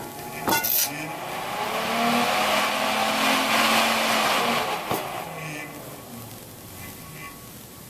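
A knife switch clicks closed about a second in, and a Sunon DC axial cooling fan spins up on 10 V from a bench supply with a rising whir of air. About five seconds in the switch clicks open and the fan whirs down, fading as it coasts to a stop.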